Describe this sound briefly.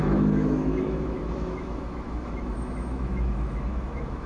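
Car horns honking repeatedly in traffic: two short beeps.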